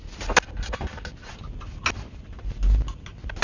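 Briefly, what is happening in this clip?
Irregular clicks, taps and knocks of hand work on the Sansui AU-907MR amplifier's chassis and covers as it is being reassembled.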